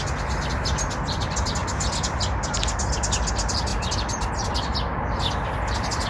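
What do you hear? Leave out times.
Small songbirds chirping and twittering in the trees.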